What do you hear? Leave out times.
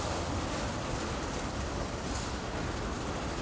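Freight train of tank cars rolling past: a steady rumble and rush of steel wheels on rail.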